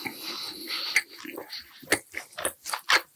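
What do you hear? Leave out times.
Close-miked eating: a person biting and chewing food, with a dense run of sharp, wet mouth clicks and smacks.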